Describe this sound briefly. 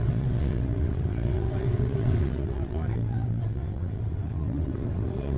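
Low, steady rumble of car engines idling, with a crowd of people talking over it.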